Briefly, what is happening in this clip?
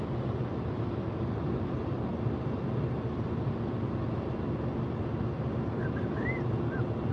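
Steady road and tyre noise of a car cruising at motorway speed, heard from inside the cabin, with a low steady hum underneath.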